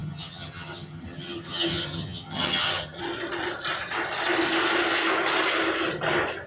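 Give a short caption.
Child's bicycle with training wheels rolling over gravel and paving.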